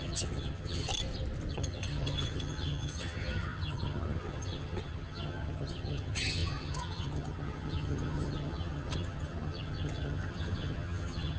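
A glass beer bottle's crown cap is pried off with a flat metal multi-tool bottle opener, giving two sharp clicks in the first second or so. Then comes a steady low street hum with birds chirping.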